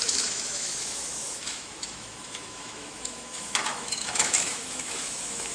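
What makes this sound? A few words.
spray can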